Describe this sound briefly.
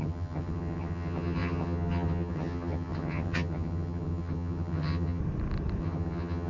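Road and engine noise of a moving car heard from inside the cabin.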